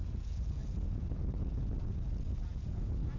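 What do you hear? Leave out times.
Wind buffeting the microphone: a loud, steady low rumble that covers everything else.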